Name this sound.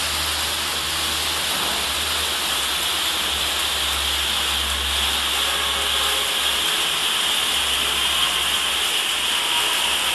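sparkler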